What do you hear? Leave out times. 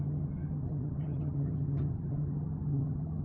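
Supercharged 6.2-litre V8 of a Dodge Durango SRT Hellcat, heard from inside the cabin while driving. The engine note climbs and drops with the throttle several times over steady road noise.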